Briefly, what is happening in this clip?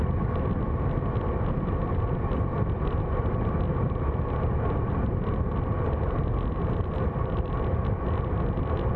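Wind and road noise on a GoPro Hero 3's microphone on a road bike descending at speed.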